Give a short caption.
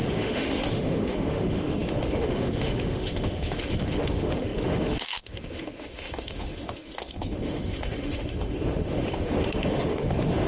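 Mountain bike riding over a rough dirt trail, heard through a camera mounted on the bike.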